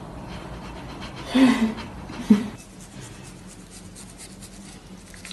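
Toothbrush bristles scrubbing a cat's teeth, a faint, fast scratchy brushing from about two and a half seconds in. Before it, two short loud cries about two and nearly two and a half seconds in.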